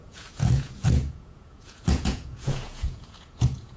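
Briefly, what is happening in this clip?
Soft handling sounds of a plastic yogurt cup in rubber-gloved hands: scattered light taps and clicks as it is picked up, turned and set against the tabletop, with brief rustles of the gloves.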